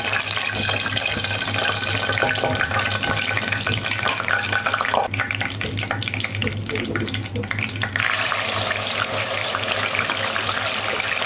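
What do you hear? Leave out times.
Whole spices dropping into hot oil in a pot, with scattered small ticks and crackles.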